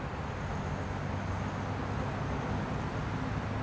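Steady road traffic noise, a continuous rumble with engine hum underneath and no distinct events.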